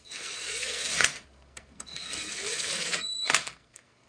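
Cordless driver spinning the chainsaw's two bar-mounting nuts down onto their studs: two short runs, each ending in a sharp click as the nut seats.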